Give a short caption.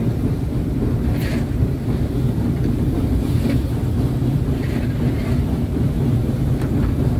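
Train running on the rails.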